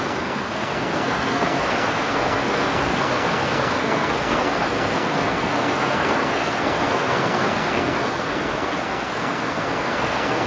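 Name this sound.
stream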